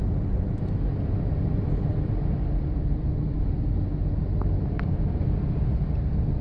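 Steady low rumble of a vehicle driving up a snow-covered road, heard from inside the cab: engine and tyre noise. Two light clicks come a little past the middle.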